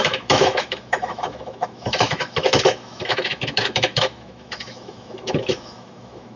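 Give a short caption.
Typing on a computer keyboard: four quick bursts of keystrokes with short pauses between them.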